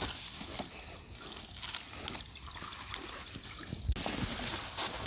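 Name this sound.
bird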